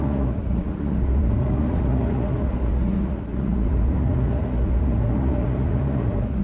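Mercedes-Benz O530 Citaro city bus with a ZF Ecomat automatic gearbox driving, its diesel engine running steadily with a low rumble and a pitched hum that repeatedly rises and falls a little.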